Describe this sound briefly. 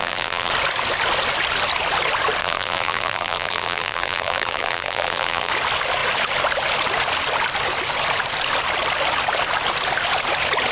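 Steady rushing noise like a flowing stream, running evenly without breaks or changes.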